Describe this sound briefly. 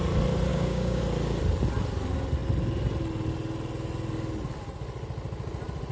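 Small motorcycle engine running at low speed while riding along, with a steady low rumble.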